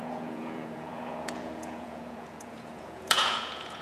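Metal baseball bat hitting a pitched ball a little over three seconds in: one sharp crack with a short ringing ping, over a steady mechanical hum.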